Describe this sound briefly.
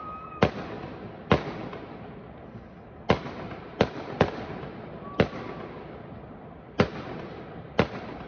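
Fireworks display.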